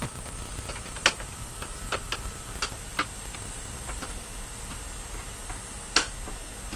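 Irregular light clicks and taps of hard plastic car-bumper and grille parts being handled and fitted, about one or two a second, over a low steady hum.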